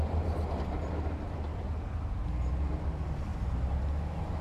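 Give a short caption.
Diesel engine of a heavy earthmoving machine running, a deep continuous rumble that swells and eases.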